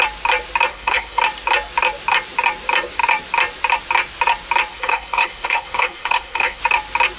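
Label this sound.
clock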